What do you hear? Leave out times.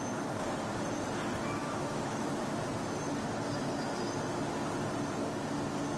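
Aluminium rod rolling mill running: a steady industrial machine din with a constant hum underneath.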